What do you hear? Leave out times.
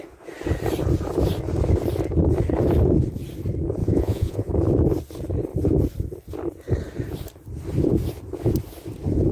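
A grooming comb is drawn through a German Shepherd's thick coat in repeated, irregular strokes. It rasps and rustles close to the microphone, with quieter pauses between bouts.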